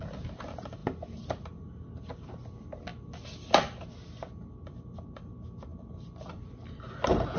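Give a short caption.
Paper rustling as a paper envelope is positioned on a sliding-blade rail paper trimmer.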